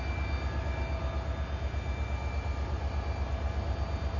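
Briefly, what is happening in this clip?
EMD GT36HCW diesel-electric locomotive heard from its cab while running along the line.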